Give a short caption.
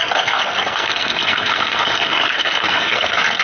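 Toy remote-control cement mixer truck driving over gritty concrete.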